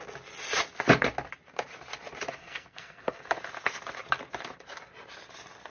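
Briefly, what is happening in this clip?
Cardboard backing of a plastic blister pack being torn and peeled apart by hand.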